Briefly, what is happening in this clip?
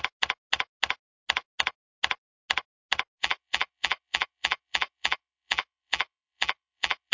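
Computer keyboard typing.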